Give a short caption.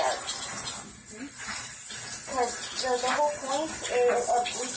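Water from a handheld shower sprayer running over hair into a bathtub, a steady hiss of spray throughout, as bleached hair is rinsed. Voices talk over it for much of the time.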